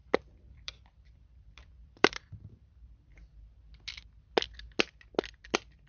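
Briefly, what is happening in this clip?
Single-bubble silicone pop-it fidget keychains being pressed, each press a sharp pop, coming in irregular runs of several with short pauses between.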